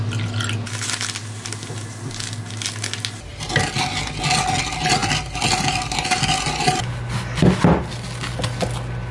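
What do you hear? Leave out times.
Soy sauce poured from a plastic bottle into a stainless steel saucepan.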